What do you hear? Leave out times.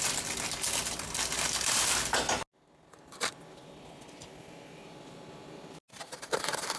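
Crinkling and crackling of food packaging being handled, full of sharp clicks, as a foam takeout clamshell box is handled and closed.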